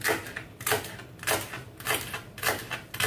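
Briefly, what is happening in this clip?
Kitchen knife chopping fresh coriander on a plastic cutting board.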